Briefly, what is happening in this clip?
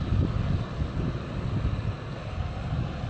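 Wind buffeting the microphone, a fluttering low rumble, over the steady hiss of gas-canister camping stoves burning.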